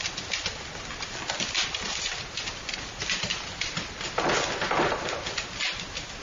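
Puppies' claws clicking and pattering on a wooden floor as they scamper about: faint, scattered, irregular taps. A brief breathy noise comes about four seconds in.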